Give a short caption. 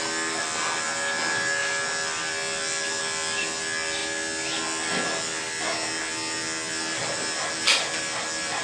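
Electric dog-grooming clippers running steadily with an even buzzing hum as they shave through the dog's coat.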